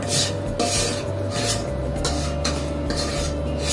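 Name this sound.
whisk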